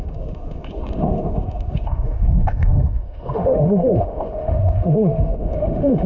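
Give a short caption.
Swimming heard underwater.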